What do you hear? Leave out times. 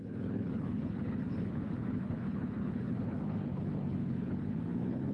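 Motorcycle engine heard from the rider's seat under a loud rush of wind: the engine note climbs steadily as the bike accelerates.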